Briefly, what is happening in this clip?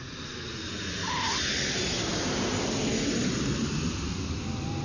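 Jet airliner coming in low to land.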